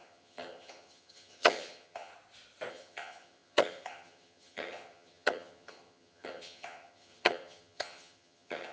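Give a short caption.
Table tennis ball bouncing off the table and being hit back and forth with paddles in a rally.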